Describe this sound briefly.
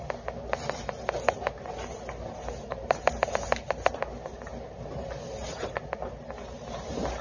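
Plastic cling wrap crinkling and crackling in a flurry of small clicks as wrapped brownies are pulled open.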